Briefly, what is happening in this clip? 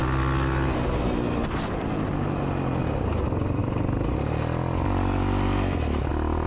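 Yamaha YFZ450R's single-cylinder four-stroke engine under race throttle.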